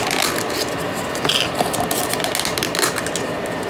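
Small plastic paint cups and their clear snap-on lids being handled on a table: scattered light clicks and taps, with a few sharper ones about one and a half seconds in and near the end.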